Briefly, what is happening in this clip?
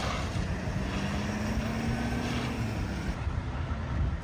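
Road traffic and running truck and fire-engine engines at a roadside, a steady low rumble.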